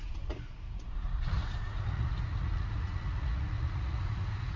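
Truck's diesel engine running while driving, heard from inside the cab; the engine note steps up and grows louder about one and a half seconds in.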